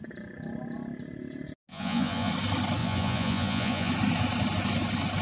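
About one and a half seconds in, after a quieter stretch, a water-tanker truck's engine runs steadily while its hose sprays a strong jet of water onto a dirt road, a loud, even hiss and splash over the low engine hum.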